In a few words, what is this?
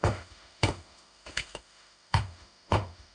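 hammer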